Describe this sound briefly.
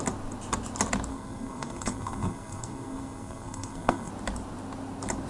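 Computer keyboard keys and mouse buttons clicking irregularly, over a steady low hum.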